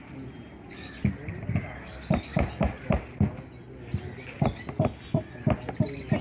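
Hand trigger sprayer being pumped again and again, a quick irregular run of sharp clicks and squirts, about three a second, as it mists a pigeon's feathers with anti-lice spray.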